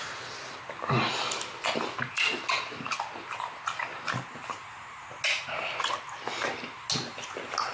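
Close-miked chewing and lip smacking as a man eats cooked jumbo shrimp dipped in cocktail sauce: a string of short, irregular smacks and clicks.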